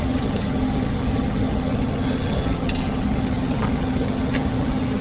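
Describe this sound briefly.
Steady low electrical hum, with a few faint light clicks of a small screwdriver working screws on a laptop motherboard.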